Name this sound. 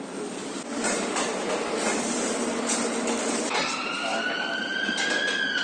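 police siren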